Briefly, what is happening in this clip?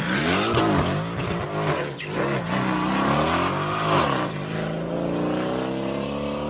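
Mercedes-AMG V8 engines in three short clips. A C63 coupe revs hard and repeatedly.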